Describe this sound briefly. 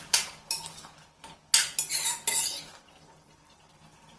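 Steel ladle stirring and scraping chicken curry in a stainless steel kadai.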